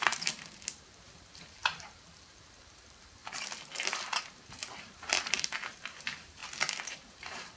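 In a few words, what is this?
slime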